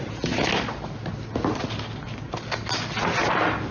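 Paper pages of a picture book being turned and handled: a few short rustling swishes and one sharp click of paper near three seconds in.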